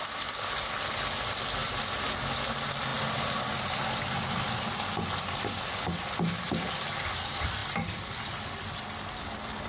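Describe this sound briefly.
Minced meat with onions and garlic sizzling in a nonstick wok with a little water and soy sauce in it, stirred with a wooden spoon that knocks against the pan now and then.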